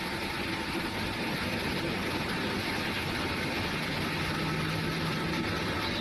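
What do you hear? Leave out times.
Steady jet engine and airflow noise inside an airliner cabin: an even hiss with a faint steady whine, growing slightly louder.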